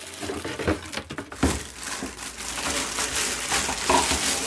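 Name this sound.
plastic wrap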